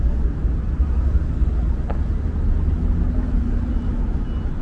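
City street traffic: cars running along a busy road, heard as a steady low rumble with general noise. A low engine hum comes in for a second or so past the middle.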